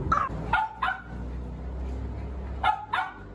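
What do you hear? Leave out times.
Small dogs yapping while begging for treats: short, sharp, high barks in quick clusters of two to four.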